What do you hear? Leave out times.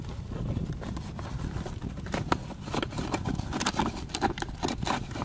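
Small wood fire crackling and popping.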